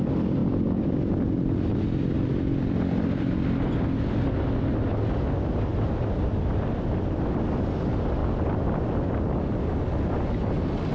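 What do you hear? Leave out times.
Motorcycle engine running steadily under way, mixed with wind buffeting the bike-mounted microphone.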